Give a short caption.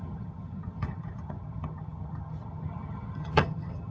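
Small ratchet and 7 mm socket working on a gas hob burner's jet.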